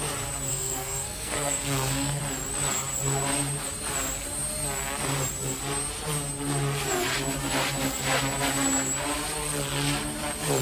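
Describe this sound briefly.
Align T-Rex 300X electric RC helicopter spooling up.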